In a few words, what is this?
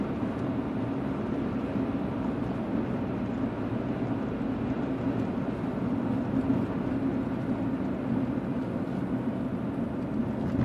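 car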